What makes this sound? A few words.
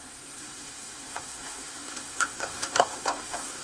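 metal scraper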